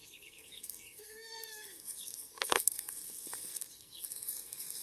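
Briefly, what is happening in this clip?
Goats bleating now and then.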